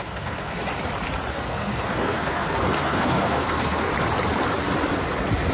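Small waves washing over sand and flat rocks at the water's edge: a steady rush of water.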